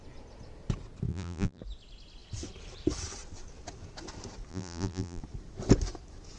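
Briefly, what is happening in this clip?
Packaging being handled: plastic bags crinkling, cardboard flaps and a foam insert rustling, with scattered light clicks and knocks as parts are lifted out of the box.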